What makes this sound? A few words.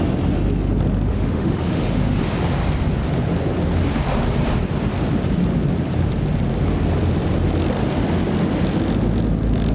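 wind and boat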